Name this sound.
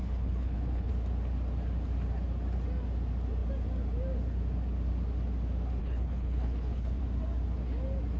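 rumble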